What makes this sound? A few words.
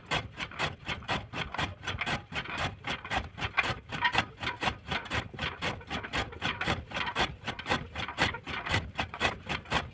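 chaff cutter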